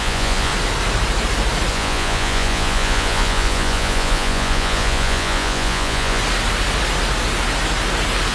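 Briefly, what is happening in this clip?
Steady, unbroken rushing of a large waterfall blended with white noise, with a strong deep rumble underneath.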